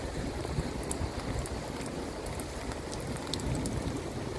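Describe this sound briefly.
Heavy rain falling over flooded ground: a steady hiss with scattered sharp ticks of drops landing close by, over a low rumble.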